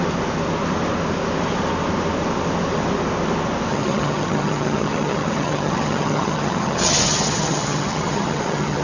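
Double-decker bus engine running steadily, heard from inside the bus, with a sudden loud hiss of released compressed air from the bus's air system about six and a half seconds in that fades over about a second.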